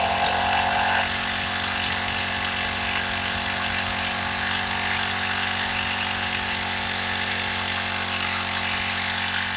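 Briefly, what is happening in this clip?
Small engine of a power sprayer pump running steadily as it feeds a long spray hose.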